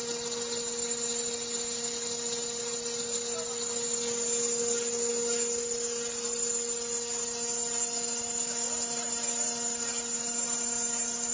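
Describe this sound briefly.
Stone-cutting CNC router spindle running steadily as it cuts a groove in a granite slab under a water-coolant jet: an even high-pitched motor whine with a steady hiss over it.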